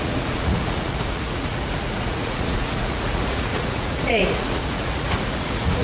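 Steady hiss of room tone picked up by the meeting room's microphone system, with one short sound falling in pitch about four seconds in.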